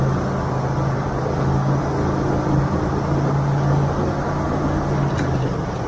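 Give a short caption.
Engine of the following off-road vehicle running at low, steady speed, a steady low drone, with tyres rumbling over a rocky dirt track.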